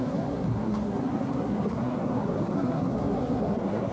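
A motor vehicle engine running at a steady low pitch, with the broad hiss of road traffic.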